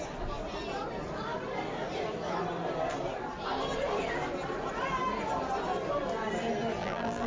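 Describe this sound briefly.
Crowd chatter: many people talking at once in overlapping conversations, a steady babble with no single voice standing out.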